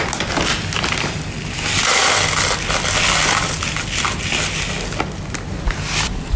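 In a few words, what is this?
rustling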